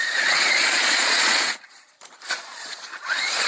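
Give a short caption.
Radio-controlled monster truck with a snow plow blade driving through wet slush. Its motor whines, rising in pitch each time it speeds up, over the hiss and splash of tyres and blade in the slush, and it stops briefly a few times.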